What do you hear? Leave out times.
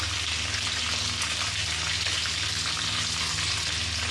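Coated prawns deep-frying in hot oil in a wok: a steady sizzle and crackle of bubbling oil.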